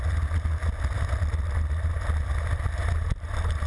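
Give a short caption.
Steady wind noise buffeting the microphone of a camera on a road bike descending at high speed, heaviest as a deep rumble with a rushing hiss above it.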